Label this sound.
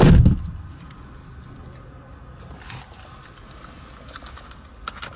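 car door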